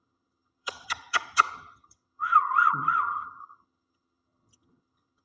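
Fischer's lovebirds calling: four sharp, quick chirps about half a second in, then a louder warbling whistle that dips and rises in pitch three times.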